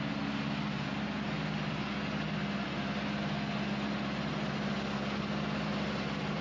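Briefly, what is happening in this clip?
John Deere tractor engine running steadily as it pulls a wheel rake and round baler across the field, growing louder as it approaches.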